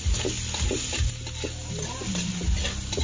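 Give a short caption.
Bell pepper sautéing in hot oil in a pan, sizzling steadily, with a spatula scraping and knocking against the pan as it is stirred.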